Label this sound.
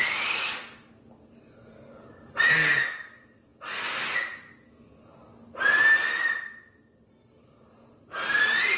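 whistle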